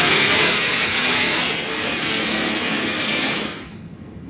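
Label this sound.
air gun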